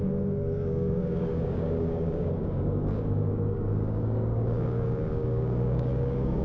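Motorcycle engine running at a steady cruising speed, heard from the bike itself, its note holding even.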